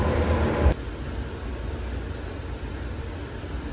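Steady low rumble of a moving vehicle heard from inside the cabin. It drops suddenly to a quieter, even running noise about a second in.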